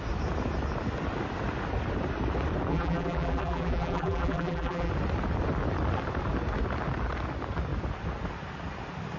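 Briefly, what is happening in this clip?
Wind rushing over a microphone held out the side window of a moving Suzuki Jimny, with the car's engine and road noise underneath.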